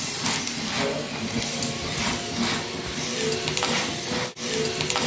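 Oiled paratha sizzling faintly on a hot iron tawa, with light scrapes of metal tongs as it is flipped and pressed.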